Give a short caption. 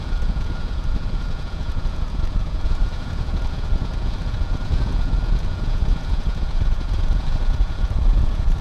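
Honda CB750's inline-four engine running at road speed with wind noise over it.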